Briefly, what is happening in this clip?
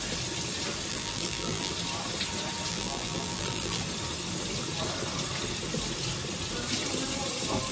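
Floured white snapper deep-frying in a cast-iron skillet of hot oil: a steady sizzle.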